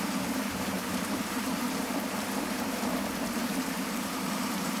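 Heavy rain pouring steadily onto a flat rooftop and the surrounding foliage, a loud, even hiss without a break.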